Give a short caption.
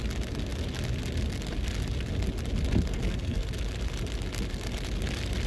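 Low rumble of a car driving on a wet road in rain, heard from inside the cabin, with light rain pattering on the car.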